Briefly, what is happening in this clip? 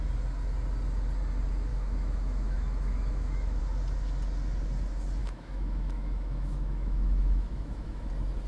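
2018 Mini Cooper D's three-cylinder diesel engine idling, heard from inside the cabin as a low rumble.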